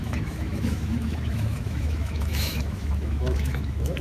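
Low, steady rumble of a car engine idling, with a few faint clicks and a brief hiss about two and a half seconds in.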